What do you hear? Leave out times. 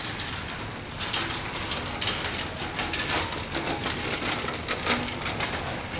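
Rainy city street.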